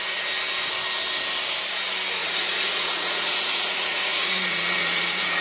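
Handheld electric air blower running steadily at full speed: a loud, even rush of air over a constant motor hum.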